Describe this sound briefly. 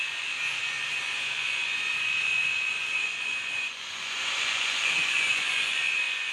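Angle grinder cutting through a steel motorcycle brake disc: a loud, steady high whine with a grinding hiss.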